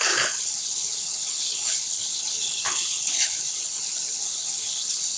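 Potato-and-pea balls deep-frying in a pan of oil on a low flame, the oil sizzling with a steady, high hiss.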